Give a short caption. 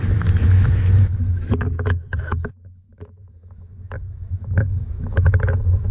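Outboard motor of a small open dive boat running steadily.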